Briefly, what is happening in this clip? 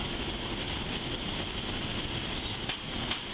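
Ground pork filling with Napa cabbage sizzling in a hot sauté pan on a gas range, over the steady rush of a commercial kitchen's burners and exhaust hood.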